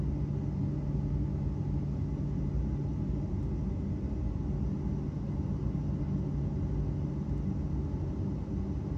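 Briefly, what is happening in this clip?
Steady rumble of an airliner cabin, engine and air noise with no break.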